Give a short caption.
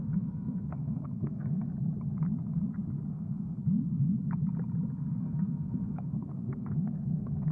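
Steady, low underwater rumble of aquarium water.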